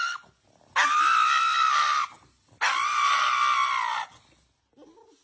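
A pug howling: two long, high-pitched calls of about a second and a half each, steady in pitch and dropping off at the end. The tail of an earlier call rises and ends in the first half-second.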